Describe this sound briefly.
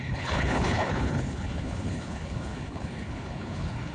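Big ocean waves breaking.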